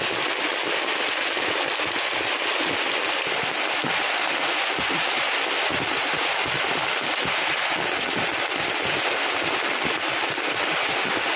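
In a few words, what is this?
rain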